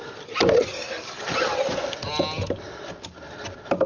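Plywood being handled and shifted into place: wooden scraping and rubbing with several sharp knocks, as a thin plywood spacer is pushed in under a propped sheet. A short creak comes about halfway through.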